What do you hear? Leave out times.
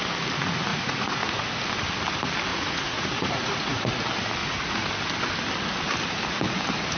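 Raindrops pattering on leaves and ground over a steady hiss.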